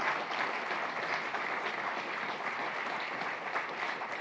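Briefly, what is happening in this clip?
Audience applauding.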